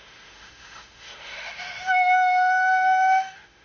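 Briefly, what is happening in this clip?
Danso, the Korean vertical bamboo notched flute, blown in long single held notes.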